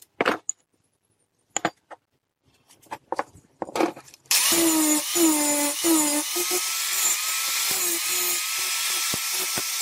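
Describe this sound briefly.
Angle grinder running and grinding steel.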